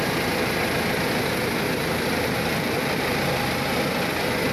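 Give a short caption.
Helicopter engine and rotor noise heard from inside the passenger cabin in flight.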